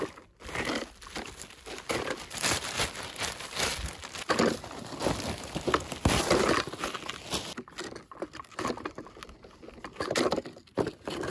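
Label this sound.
plastic wrapping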